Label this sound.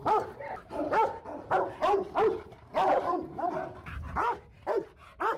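dog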